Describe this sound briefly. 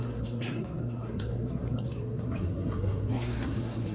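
Wet eating sounds from a saucy Cajun seafood boil: sauce-coated food squishing and small clicks as it is handled and chewed. A steady low hum runs underneath.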